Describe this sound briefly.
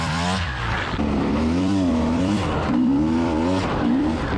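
Beta RR 300 two-stroke enduro motorcycle engine being ridden, revving up and falling off again and again.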